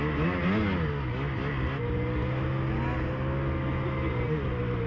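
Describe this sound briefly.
Snowmobile engine running and revving up and down, its pitch rising and falling continually as it is ridden through deep snow, heard from the rider's seat.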